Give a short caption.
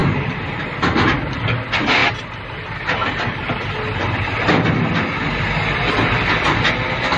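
Hino 500 hook-lift garbage truck's diesel engine running while its hydraulic arm holds the rubbish container tipped up, with irregular clattering knocks throughout.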